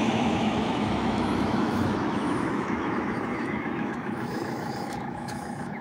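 A motor vehicle passing on the street, its engine and tyre noise fading steadily away.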